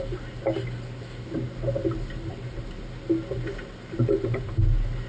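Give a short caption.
Small boat tied up at a floating dock: water slapping against the hull and irregular light knocks, over an uneven low rumble.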